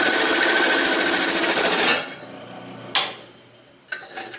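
Drill press driving a hole saw through a metal channel: a loud, steady cutting grind with a high whine for about two seconds, then it drops to the quieter sound of the press running free. A sharp metallic clank about three seconds in.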